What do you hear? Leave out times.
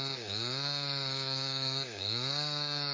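Two-stroke chainsaw ripping lengthwise along an old coconut palm log.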